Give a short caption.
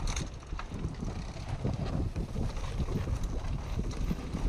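Downhill mountain bike ridden fast down a dirt trail: a constant rumble of wind on the helmet camera's microphone, with the tyres scrubbing dirt and the chain and frame rattling and knocking over bumps and roots.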